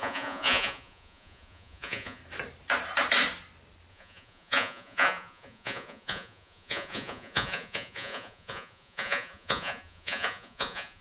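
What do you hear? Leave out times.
Metal hand tool clinking and clicking against the steel parts of a mini lathe during leveling work.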